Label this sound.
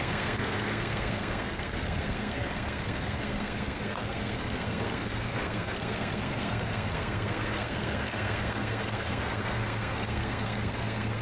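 motor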